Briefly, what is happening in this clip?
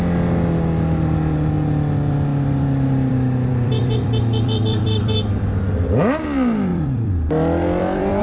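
Honda CB650R's inline-four engine heard from the rider's seat.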